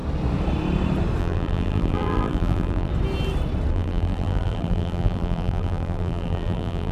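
Riding noise from a motorcycle in city traffic: a steady low engine and wind rumble. A vehicle horn honks briefly about two seconds in.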